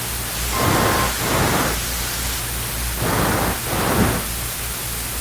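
Background noise of an old analog soundtrack: a steady low hum with a swell of rushing noise about every two and a half seconds, and a brief faint beep about half a second in.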